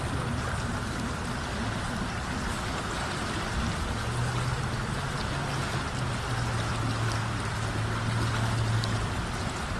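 River water flowing steadily over and around rocks at the shallow edge, a continuous rush. A faint low hum sits under it from about three and a half to nine seconds in.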